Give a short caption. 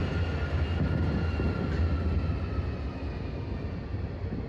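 A street tram passing below.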